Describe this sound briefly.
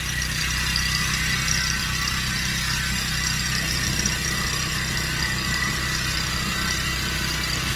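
Small single-cylinder engine of a walk-behind farm machine running steadily as it pulls a roller drum across tilled soil, with a constant hum and a higher mechanical whir.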